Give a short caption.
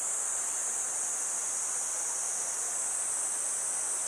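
Insect chorus: a steady, high-pitched shrill that runs throughout.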